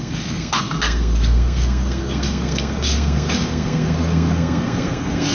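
Kitchen clatter from ingredients and utensils being handled at a counter: a few sharp knocks and taps, over a low hum that fades in about half a second in and drops back after the middle.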